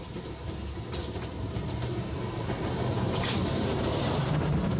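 A motor vehicle's engine running with a low steady hum, getting steadily louder.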